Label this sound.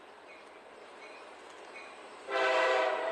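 train horn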